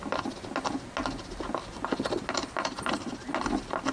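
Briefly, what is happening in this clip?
Small ceramic pestle grinding pigment in a small ceramic mortar.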